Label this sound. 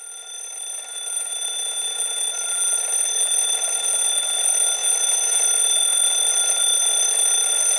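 alarm clock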